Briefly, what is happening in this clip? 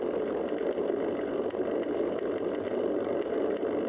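Steady, even rush of wind and tyre noise picked up by a bicycle-mounted camera while riding on a paved road, with no breaks or distinct events.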